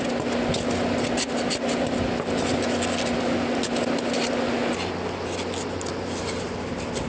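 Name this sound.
air conditioner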